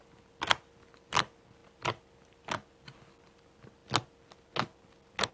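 Fluffy slime with small beads being pressed and poked by hand, giving sharp pops at a fairly even pace of about one every two-thirds of a second, with one longer pause midway, over a faint steady hum.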